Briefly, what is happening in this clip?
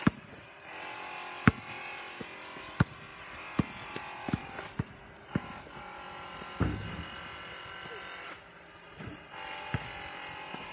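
A basketball bouncing and dribbling.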